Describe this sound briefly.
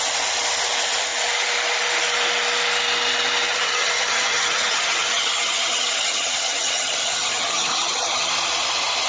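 Electric machine polisher with a small foam pad running steadily on speed 4, buffing polish into a plastic headlight lens under medium pressure. It gives a steady motor whine over the hiss of the spinning pad.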